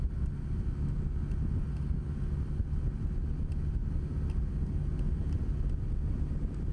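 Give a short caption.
Strong wind buffeting the microphone at high riding speed, over the Honda Click 125i scooter's single-cylinder engine running steadily.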